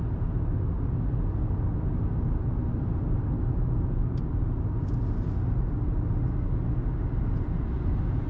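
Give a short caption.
2024 Audi A3 Sportback with a 1.5 TFSI four-cylinder engine driving at a steady speed: a constant low rumble of engine, tyre and wind noise, with no rise or fall in pitch.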